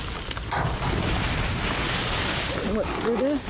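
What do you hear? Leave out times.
A thin plastic trash bag rustling and crinkling as it is pulled from a dumpster with a grabber tool and carried along, with steady handling noise throughout.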